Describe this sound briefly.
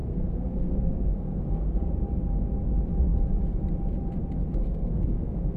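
Cabin noise of an Airbus A319-112 taxiing, heard from a seat over the wing: a steady low rumble from its CFM56 engines at taxi power with a few steady hums on top.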